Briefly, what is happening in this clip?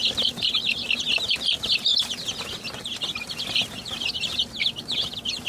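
A brood of week-old chicks peeping continuously, many short high chirps overlapping into an unbroken chorus.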